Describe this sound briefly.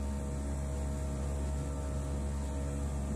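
Dinghy outboard motor running at steady cruising speed while the boat is under way.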